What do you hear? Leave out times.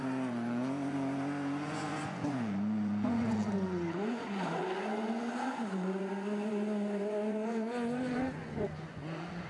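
Rally car engines revving hard, their pitch climbing and dropping repeatedly through gear changes and lifts as several cars in turn drive through bends.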